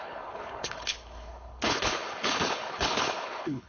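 Glock pistol fired in three quick pairs of shots in the second half, each pair a split second apart. These come after a reload gap that holds two sharp clicks about a second in.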